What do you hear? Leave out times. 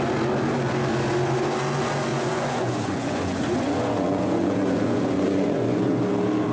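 Pro stock dirt track race cars' V8 engines running hard as the pack laps the track, several engine notes overlapping and rising and falling a little in pitch.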